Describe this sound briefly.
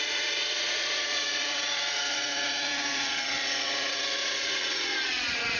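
Nitro glow-engine RC helicopter in flight: a steady high engine whine made of many stacked tones, with rotor noise.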